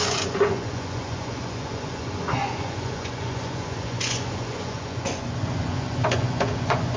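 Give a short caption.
Ratchet and socket tightening a new electric water heater element.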